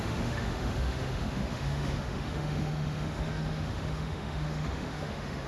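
A 4WD's engine running under load as it drives through a fast-flowing river, over the steady rush of water. The engine note steps up about one and a half seconds in.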